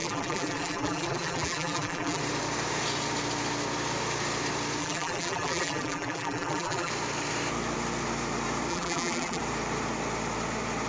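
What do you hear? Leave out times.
Tractor-driven wheat thresher running steadily under load, its drum and belts turning off the power take-off of a Fiat 640 tractor's diesel engine.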